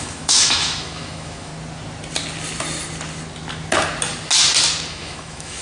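Wire strippers working on 14-gauge electrical wire: a handful of short, sharp clicks and snips as the jaws close and the insulation is pulled off, over a faint steady low hum.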